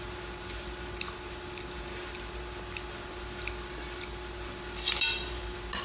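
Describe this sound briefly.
Mud crab claw shells being cracked and picked apart: scattered sharp cracks and clicks.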